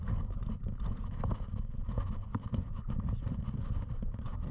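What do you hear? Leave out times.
Wind buffeting the microphone, with rattling and clattering from riding downhill over rough ground.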